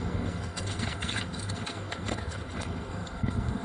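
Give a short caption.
Small sharp plastic clicks and taps as LC fiber connectors are snapped into a keystone coupler on a plastic wall faceplate and the faceplate is handled.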